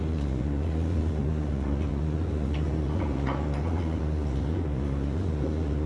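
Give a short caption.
Giken Silent Piler hydraulic press-in pile driver and its hydraulic power unit running with a steady low drone.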